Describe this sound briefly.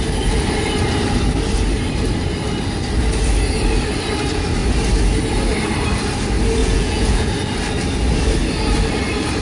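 Amtrak Auto Train's enclosed autorack cars rolling past close by: a loud, steady rumble of steel wheels on rail, with a thin steady whine riding above it.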